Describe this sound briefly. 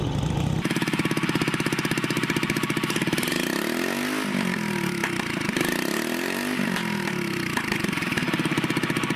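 Vintage V-twin motorcycle engine running steadily.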